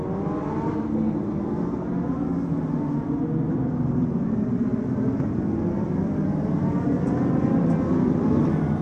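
Legend race car engine running at racing speed, its pitch climbing again and again as it accelerates.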